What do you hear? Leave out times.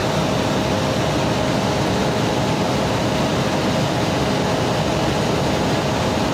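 Cabin noise of an Embraer 175 jet in its climb after takeoff: the GE CF34-8E turbofans and the rushing air make a steady, even hiss with one constant tone running through it.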